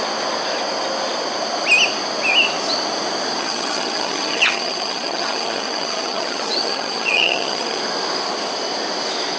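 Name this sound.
birds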